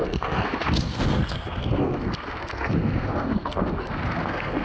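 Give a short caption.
Water splashing and churning against a surfboard and the surfer's paddling arms, close to the microphone, with many small irregular splashes.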